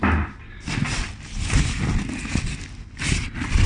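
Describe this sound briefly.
Handling of a nylon backpack.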